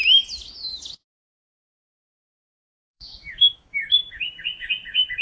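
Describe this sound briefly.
Small songbird chirping in three short bursts of quick, sharp, high notes.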